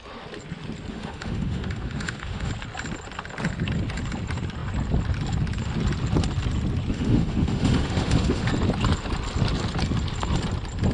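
Hardtail e-mountain bike clattering and rattling as it rolls down a bumpy forest trail, tyres running through dry fallen leaves, with rapid small knocks over a steady low rumble.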